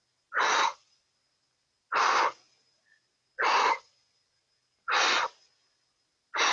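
A woman's short, forceful exhales through the mouth, five of them about a second and a half apart, one with each leg switch of a Pilates single-leg stretch.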